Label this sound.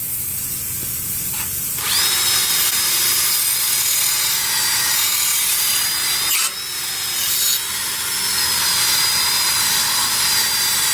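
power tool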